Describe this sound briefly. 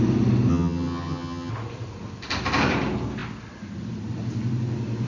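A motor vehicle's engine running steadily, swelling and easing off.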